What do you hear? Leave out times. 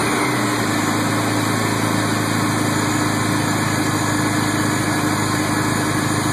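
BMW X5 engine idling steadily, heard from inside the cabin, shortly after being started.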